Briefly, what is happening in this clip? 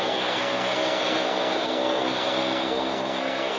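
Vickers Viscount's four Rolls-Royce Dart turboprop engines running as the airliner taxis: a steady engine drone with a high, thin whine above it.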